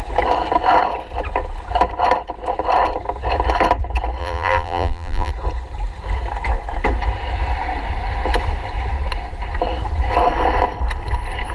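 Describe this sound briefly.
Small sailboat under way: steady wind buffeting on the microphone and water moving along the hull.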